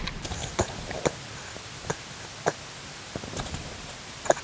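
About seven sharp, irregularly spaced clicks and ticks heard underwater, over a faint hiss, with a low rumble at the very start.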